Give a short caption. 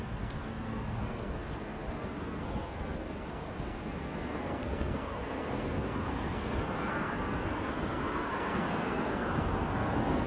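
Road traffic passing, with tyre noise.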